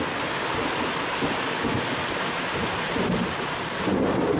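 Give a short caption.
Heavy rain pouring steadily.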